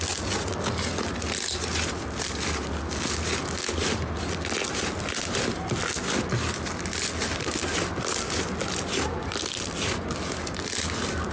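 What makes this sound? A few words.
slime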